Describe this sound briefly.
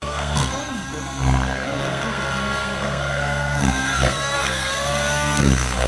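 GAUI NX7 radio-controlled helicopter in 3D flight: the drivetrain whines over a steady rotor hum, the whine rising and falling with the changing load of the manoeuvres.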